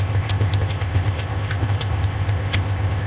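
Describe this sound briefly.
Scattered small clicks and smacks of eating rice by hand from a paper wrapping, as the fingers work the food and the mouth chews, over a steady low hum.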